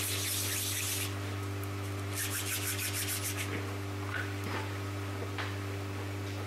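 Hands rubbing together, a faint scratchy rustle of fingers and palms, stopping about half a second in, then a second short spell of rubbing about two seconds in. A few faint light taps follow, over a steady low hum.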